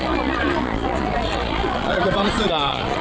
Baishatun Station, 苗栗縣通霄鎮 - walking into the Station
walking into the Station, Crowded crowd
Miaoli County, Tongxiao Township, 9 March, 13:46